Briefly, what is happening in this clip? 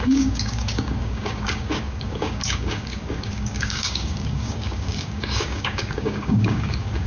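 Close-up biting and chewing of whole shell-on raw prawns dressed in chili-garlic sauce: irregular wet crunches and smacks as the shells and flesh are bitten and sucked, over a steady low hum.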